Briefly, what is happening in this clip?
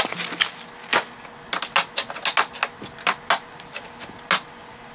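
Pieces of square steel tubing being set down one at a time on a workbench.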